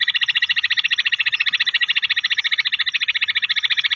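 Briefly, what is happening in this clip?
Bush quail call: about eight short, sharp notes.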